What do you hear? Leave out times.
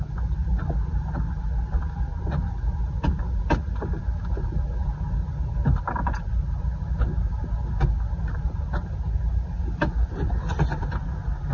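Hens roosting on a wooden perch, shifting and preening, with scattered faint clicks and taps of beaks and claws over a steady low hum; no clucking.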